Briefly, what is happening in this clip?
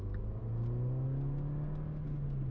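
Mini Cooper S Coupe's turbocharged 1.6-litre four-cylinder engine, heard from inside the cabin, rising in pitch as the car accelerates under part throttle.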